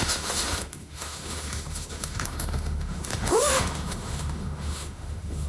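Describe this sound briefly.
Hands handling plastic containers and toys: short scraping and rustling noises.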